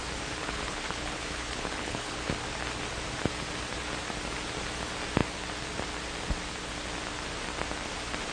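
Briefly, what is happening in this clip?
Steady hiss of an old film soundtrack, with a faint steady hum and scattered small clicks and pops.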